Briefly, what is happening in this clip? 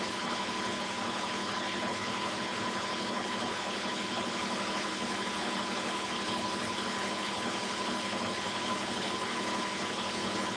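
Weiler Matador SV lathe running at 2400 rpm with a steady mechanical whine from its motor and headstock drive.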